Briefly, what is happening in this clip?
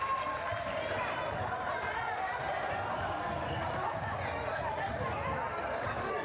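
A basketball dribbling and bouncing on a hardwood gym floor during live play, with many short, high squeaks from sneakers on the court and the echo of a large gym.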